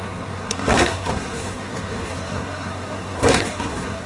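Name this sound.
pastry cutting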